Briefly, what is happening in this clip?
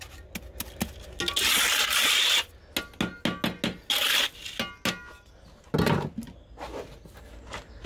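Steel trowel scraping through damp sand and quicklime mix inside a galvanised metal dustbin, with sharp metallic clinks ringing off the bin's side.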